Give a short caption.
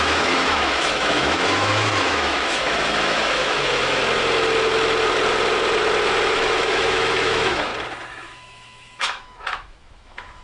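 Renault D4F four-cylinder petrol engine turned over with the ignition key on its first start after a new timing belt, tensioner and water pump.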